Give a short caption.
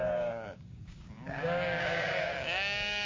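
Sheep bleating.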